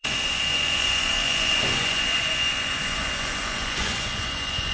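Virginia & Truckee No. 29, a 2-8-0 steam locomotive, hissing steam steadily with a high whistling tone through the hiss. It cuts in abruptly about a quarter second in. Wind rumbles on the microphone underneath.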